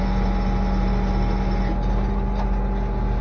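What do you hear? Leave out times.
A fishing boat's engine running steadily, a constant low drone.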